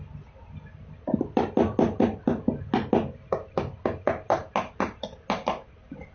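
Fingers tapping on the studded firm-ground soleplate of an Ortuseight Catalyst Vision V2 FG football boot. There are about twenty sharp taps, roughly four a second, starting a little over a second in and stopping near the end.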